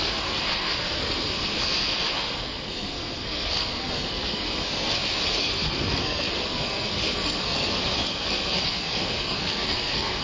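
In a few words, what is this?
assembly line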